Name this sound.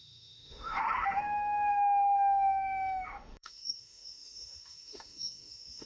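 animal call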